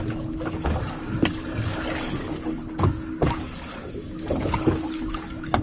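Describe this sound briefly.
Small fishing boat at sea: a steady low hum under rumbling water noise, with irregular knocks and clicks from the hull and gear.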